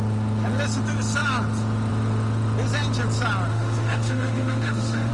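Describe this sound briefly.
The Innocenti Coupé's 1098 cc four-cylinder engine, heard from inside the cabin as the car is driven.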